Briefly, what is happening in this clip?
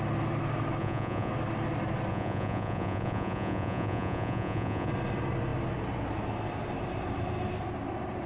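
Cabin sound of an Isuzu Erga city bus with manual transmission and its straight-six diesel.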